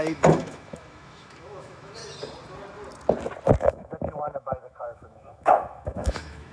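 A few knocks and thumps, the loudest and deepest about three and a half seconds in, as the Toyota Innova's hood is handled and shut.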